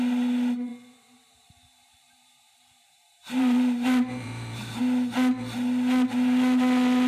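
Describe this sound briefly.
A large single-note steam whistle blown on compressed air, sounding long blasts on one steady low note.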